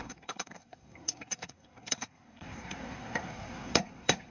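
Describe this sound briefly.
Hammer blows on a metal drift rod, tapping a new metal dust cap onto a 1997 Honda Civic rear wheel hub: several bursts of sharp metallic taps in quick succession.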